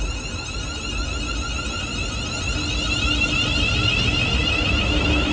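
Class 350 Desiro electric multiple unit pulling away from the platform, its traction motors whining and rising in pitch as it accelerates and gets louder.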